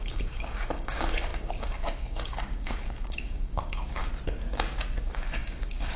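A person chewing food close to the microphone: irregular wet mouth smacks and clicks throughout.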